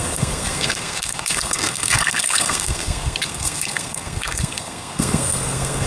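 Hands sloshing and splashing in a slushy puddle of ice water while rinsing cleaned fish, with scattered short splashes and clicks.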